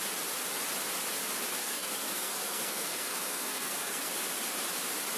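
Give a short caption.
Steady rushing of a fast river running over rapids: an even, unchanging hiss of water.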